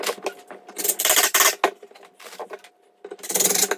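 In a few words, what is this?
impact driver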